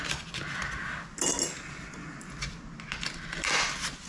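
Paper money and a card being handled on a tabletop: soft rustles and small taps, with a brief rustle about one and a half seconds in and a louder, crisp paper crackle near the end.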